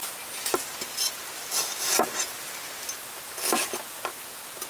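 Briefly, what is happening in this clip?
Cooking utensils and dishes being handled: scattered clinks and knocks.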